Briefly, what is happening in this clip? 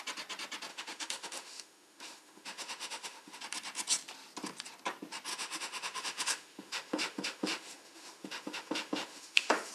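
Pencil eraser rubbing quickly back and forth over paper cut-out letters, erasing pencil lines, in a long run of fine scratchy strokes.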